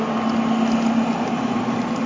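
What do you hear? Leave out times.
Model electric locomotive hauling a rake of passenger coaches along the layout track: a steady motor hum with the rolling rumble of small wheels on rail, over even background noise.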